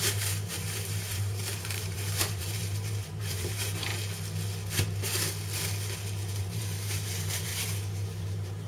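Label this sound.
cling film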